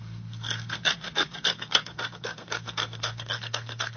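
Pepper mill grinding peppercorns: a rapid rasping crunch in quick, even strokes, starting about half a second in.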